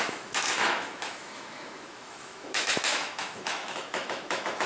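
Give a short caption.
Rapid, irregular sharp clicks and taps in two bursts.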